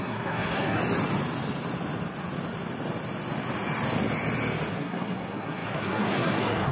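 A steady rush of wind on the microphone and street traffic with passing motorbikes, heard from a moving bicycle.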